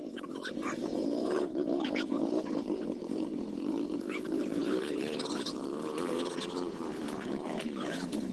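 Small trail motorcycle engine revving hard under load on an uphill climb, its pitch wavering up and down as the throttle is worked.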